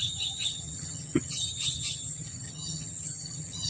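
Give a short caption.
Tropical forest ambience: a steady high insect drone with scattered short bird chirps, and a couple of brief knocks.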